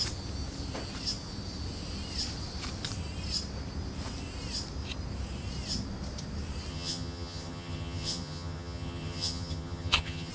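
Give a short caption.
Outdoor insects.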